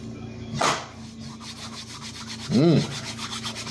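Palms rubbed briskly together, a fast, even swishing of skin on skin that grows louder toward the end: hands being warmed up. A little under a second in there is one sharp snap, the loudest sound, and near three seconds a short hum from a man's voice.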